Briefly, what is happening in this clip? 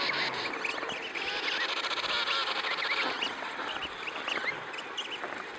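Emperor penguin colony calling: many short, high chirping calls scattered throughout, over a steady hiss.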